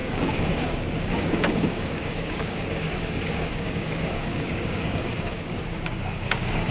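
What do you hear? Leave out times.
Motor vehicle driving on a wet road, heard from inside: a steady low engine hum with tyre and road noise and a few sharp ticks.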